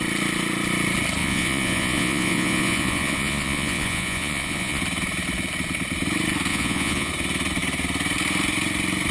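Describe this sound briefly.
Dirt bike engine running under way, the throttle opened and eased repeatedly.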